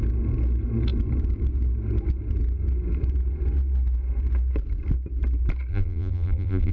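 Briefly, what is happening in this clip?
Riding noise from a bicycle on city pavement: steady low rumble of wind and road on a bike-mounted camera's microphone, with sharp clicks and knocks from the bike over bumps several times.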